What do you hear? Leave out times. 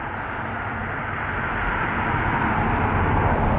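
A road vehicle driving past.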